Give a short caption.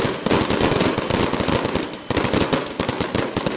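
Fireworks display.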